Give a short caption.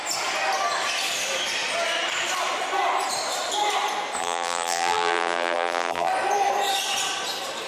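A basketball bouncing on a hardwood gym floor during play, with players' and spectators' voices throughout.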